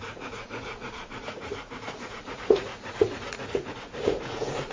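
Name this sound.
dog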